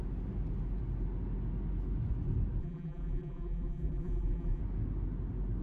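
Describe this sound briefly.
Steady low engine and tyre rumble of a Hyundai car heard from inside the cabin while driving.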